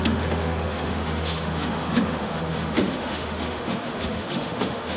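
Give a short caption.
Light metallic clicks and ticks of a steel jam nut being spun by hand onto a threaded tie-rod end, with glove handling.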